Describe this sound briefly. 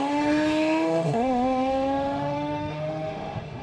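BMW E36 rally car's engine revving hard under acceleration, climbing steadily in pitch.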